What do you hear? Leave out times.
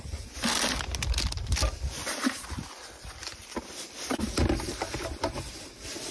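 Camp kitchen gear being handled: a few sharp knocks as a bamboo cutting board and a small plastic cooler are moved and set down.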